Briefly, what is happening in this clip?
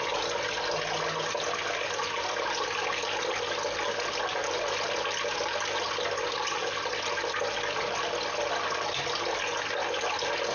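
Water running and splashing steadily down a small homemade waterfall fountain.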